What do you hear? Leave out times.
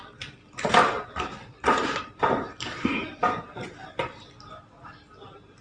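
Close-up eating sounds of a person eating rice and curry by hand: wet chewing and lip smacks in a stream of short, irregular clicks, with fingers mixing food on a stainless steel plate. A faint steady hum runs underneath.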